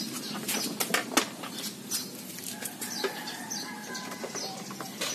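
Scattered light clicks and taps from hands and a screwdriver working the plastic inner fairing of a Honda Wave 125 loose, over a low steady background hum.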